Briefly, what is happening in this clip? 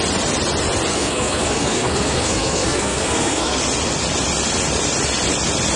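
Abrasive blasting: a steady, loud rushing hiss of compressed air and grit from a blast nozzle, stripping paint from a Mustang's rear quarter panel down to bare metal.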